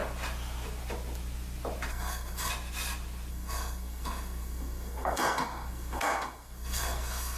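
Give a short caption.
Metal hold-down clamps and clamp posts being set into the holes of a workbench top and adjusted.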